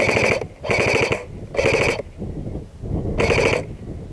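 Airsoft electric gun firing four short full-auto bursts, each about half a second of rapid clicking over the gearbox motor's whine.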